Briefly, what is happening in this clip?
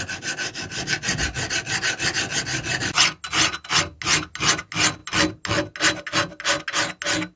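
Flat metal file rasping across an antler handle clamped in a vise, in quick back-and-forth strokes.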